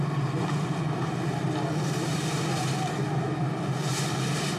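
Steady low rumble with a faint hiss above it, slightly swelling in the higher hiss about two and four seconds in.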